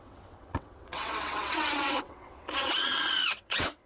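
Cordless drill/driver driving screws through a wooden board into the carving's wood. It runs twice, about a second each time, one run per screw, and there is a sharp knock near the end.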